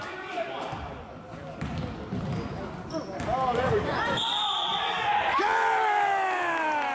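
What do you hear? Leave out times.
Basketball sneakers squeaking on a hardwood gym floor.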